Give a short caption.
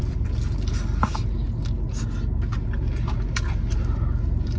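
Close-up mouth sounds of a person eating a bone-in fried chicken wing: chewing, smacking and sucking meat off the bone, with scattered small clicks, over a steady low hum inside the car.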